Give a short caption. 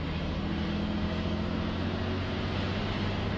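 Truck engine heard from inside the cab, pulling under power after a gear change.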